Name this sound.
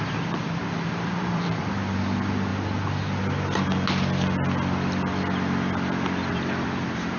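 hum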